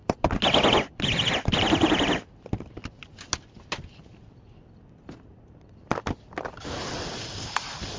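Braun MultiQuick 5 hand blender pulsed twice in a cup of soapy water, about a second each, churning the detergent water to clean the blade. Scattered clicks and knocks follow, and a steady rushing noise starts near the end.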